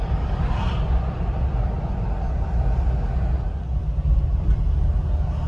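A car driving, heard from inside the cabin: a steady low rumble of engine and tyre noise.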